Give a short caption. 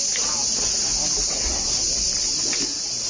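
Steady, high-pitched chorus of insects, with a single sharp click late on.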